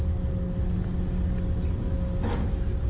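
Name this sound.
ship machinery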